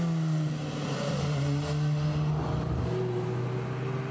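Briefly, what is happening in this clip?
BMW S1000R inline-four sport motorcycle riding past.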